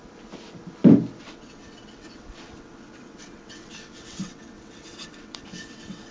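A single sharp knock about a second in as a hard object is set down on a desk, ringing briefly, followed by faint small clicks and light rubbing of items being handled.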